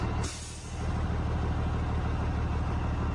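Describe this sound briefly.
International 9200i dump truck's diesel engine running steadily with the dump body raised on its hydraulic hoist.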